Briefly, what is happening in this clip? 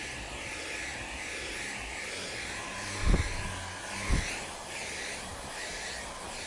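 Dreame V10 cordless vacuum running with its small stiff-bristle brush attachment on sofa upholstery: a steady motor whine and airflow rush, swelling and easing in a regular rhythm as the brush is swept back and forth.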